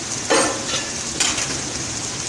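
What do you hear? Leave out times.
Chicken, carrot and chillies frying in oil and masala in a metal kadai: a steady sizzle.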